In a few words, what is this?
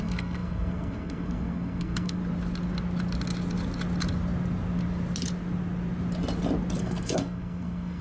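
mouse casing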